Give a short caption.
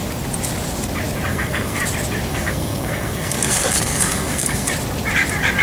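Wild birds calling over a steady low background rumble.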